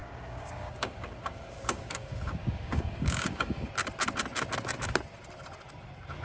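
Short 3/8-inch ratchet with a 10 mm socket clicking as it loosens a bolt. Scattered single clicks, then a fast run of clicks about three seconds in.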